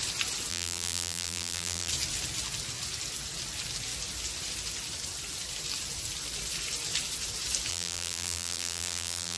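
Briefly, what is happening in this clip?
Steady rain of a rainstorm: a dense, even hiss of falling drops with many fine individual taps, over a low rumble.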